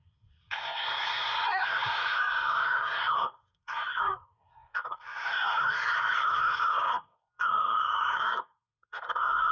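Broody hen giving five harsh, drawn-out shrieking growls as a hand reaches under her to uncover her eggs: the defensive call of a sitting hen disturbed on the nest. The first and third calls are the longest, two to three seconds each.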